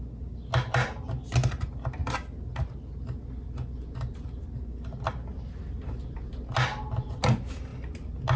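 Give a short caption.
Irregular clicks and taps of a metal screwdriver tip knocking and slipping on the screws of a hoverboard's wheel axle clamp, the screwdriver not seating in the screw heads.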